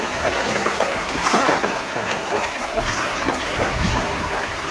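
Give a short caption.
Sea waves breaking and washing onto the shore.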